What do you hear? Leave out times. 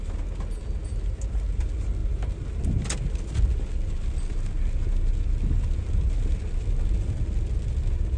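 Inside a Tata Zest's cabin while it drives in rain: a steady low rumble of the car running, with scattered light clicks and rattles.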